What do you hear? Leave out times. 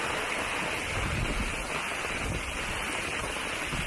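Heavy rain pouring down, a loud dense hiss that never lets up.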